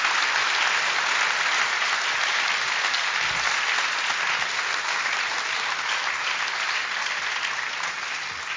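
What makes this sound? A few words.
applause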